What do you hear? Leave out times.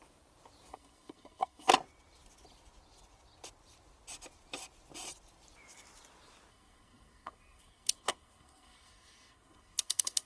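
Hand tools clicking and knocking on the plastic oil filter cap of a 2.0-litre diesel engine as it is screwed down and torqued to 25 Nm with a torque wrench.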